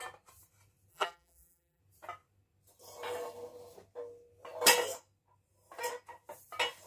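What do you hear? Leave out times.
Metal clinks and knocks from a screwdriver and the black steel legs of a flat-pack laptop table being handled and screwed together.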